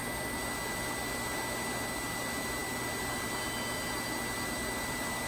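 Steady hiss with a low hum and a thin, steady high-pitched tone, cutting off suddenly at the end.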